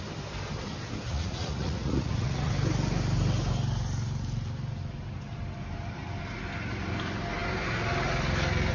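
A Swaraj 744 FE tractor's three-cylinder diesel engine idling with a steady low hum. The hum swells louder a few seconds in and again near the end.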